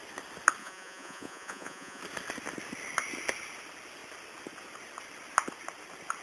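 Rabbit nibbling food out of a plastic bag: irregular small crunches and crinkles of the bag, with a busier stretch of crinkling in the middle.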